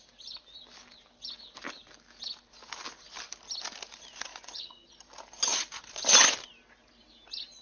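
A paper wrapping rustled open around a bundle of metal lockpicks, which clink together, with the loudest crackle of paper about five and a half seconds in. Small birds chirp throughout.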